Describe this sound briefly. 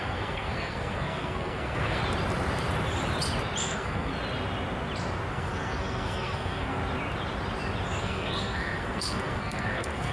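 Outdoor nature ambience.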